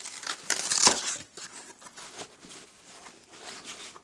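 Cardboard shipping packaging being handled: irregular scraping and crinkling as a boxed set is worked out from between the cardboard layers, loudest about a second in.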